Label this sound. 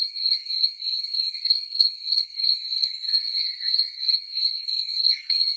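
cricket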